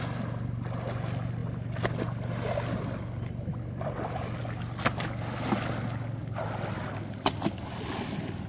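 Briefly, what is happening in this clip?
River water splashing and sloshing around a wading man.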